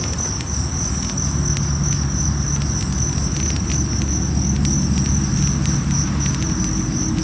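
Insects trilling steadily in one high, continuous tone, with scattered light crackles and rustles of dry grass and twigs being laid on a smouldering campfire.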